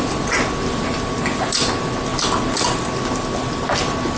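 Close-up chewing of barbecue ribs: a handful of short, soft, wet mouth clicks and smacks at irregular intervals, about a second apart.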